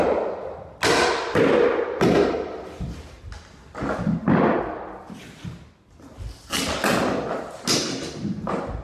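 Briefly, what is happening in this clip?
Hammer driving the nails of wooden carpet tack strip into the subfloor: runs of quick, sharp blows.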